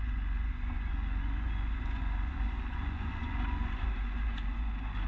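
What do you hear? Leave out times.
A vehicle's engine running steadily while riding over rough pasture.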